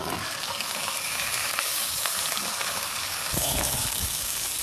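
Food sizzling in a hot pan: a dense, crackling hiss much like rain, growing louder about three and a half seconds in, with a few low knocks after that.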